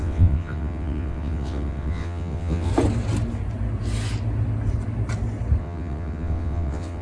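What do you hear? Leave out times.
Gasoline pouring from a can's spout into the fuel tank of a two-stroke cut-off saw, with a few light knocks as the spout and filler cap are handled, over a steady low hum.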